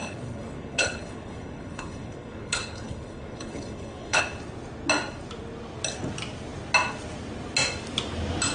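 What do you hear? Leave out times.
Metal potato masher clinking against a glass mixing bowl as boiled potatoes are mashed with spices, each stroke a sharp ringing clink.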